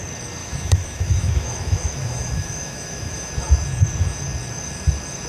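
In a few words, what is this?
camera handling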